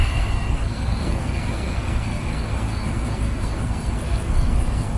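An insect, cricket-like, chirping in a steady, even rhythm of short high chirps, over a low background rumble.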